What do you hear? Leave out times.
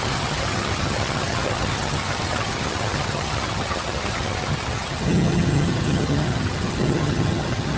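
Steady rain with low rolls of thunder.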